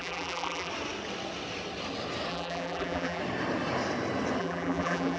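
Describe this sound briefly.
Jet noise from the Blue Angels' F/A-18 Hornet fighter jets flying overhead in formation: a steady, dense roar that grows slightly louder.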